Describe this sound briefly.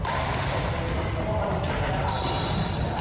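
Badminton rally: sharp racket strikes on the shuttlecock at irregular intervals, with brief high squeaks of shoes on the court floor, echoing in a large sports hall. Voices can be heard in the background.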